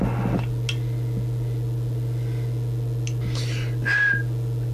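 A short whistle into the CB radio's microphone, one steady high note lasting under half a second, about four seconds in, used as a test tone to check the transmitter's FM deviation. It sounds over a steady low hum.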